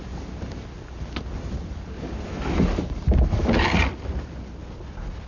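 Clothing rustling and a few soft, low thumps of an elderly man being helped to his feet and stepping across a wooden floor. The thumps and rustling come loudest about two and a half to three and a half seconds in, after a faint click.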